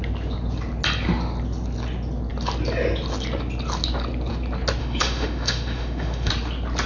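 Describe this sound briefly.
Close-miked chewing of steak and salad: wet mouth clicks and lip smacks scattered throughout.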